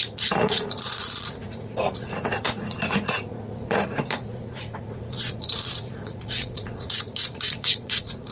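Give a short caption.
Kitchen utensils, dishes and pots knocking and clinking irregularly as food is prepared, some strikes ringing briefly, over a steady low hum; the sound is played at double speed.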